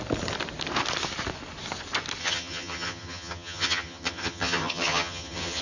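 Paper rustling and crinkling as sheets are handled, in short, irregular bursts.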